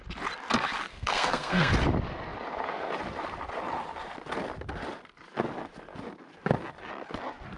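Skis scraping and sliding over wind-compacted snow, with wind buffeting the microphone, in uneven rushes of noise broken by short scrapes and knocks; the loudest rush comes about one and a half seconds in.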